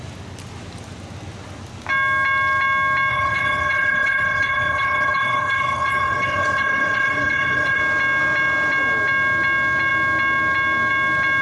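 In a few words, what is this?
train horn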